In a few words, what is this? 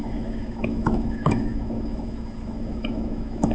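computer clicks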